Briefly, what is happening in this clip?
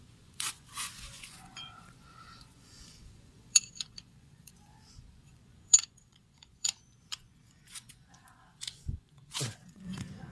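Scattered sharp metallic clicks and clinks, a few with a short high ring, as a motorcycle's oil drain bolt is screwed back into the engine sump and tightened by hand and tool.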